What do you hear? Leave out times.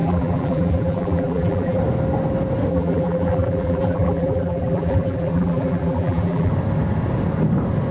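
Interior running noise of an MTR East Rail Line Metro-Cammell (MLR) electric multiple unit travelling at speed: a steady rumble of wheels on rails with a steady whine over it.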